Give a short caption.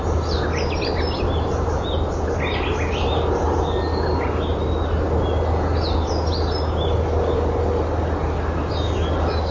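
Small birds chirping in many short, high calls over a steady low hum of background noise.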